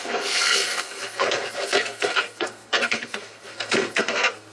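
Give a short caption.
Metal clinks and knocks from a stainless-steel electric spice grinder being handled.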